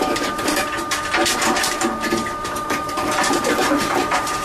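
Irregular clicks, knocks and rattles of a tumble dryer's sheet-metal front panel and drum parts being handled and fitted back into the cabinet. A faint steady high tone runs underneath.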